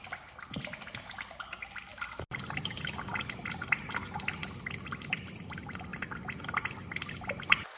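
Final drive oil draining from a dozer's final drive housing in a thin stream into a tub of drained oil: faint splashing with a quick, irregular ticking of drips.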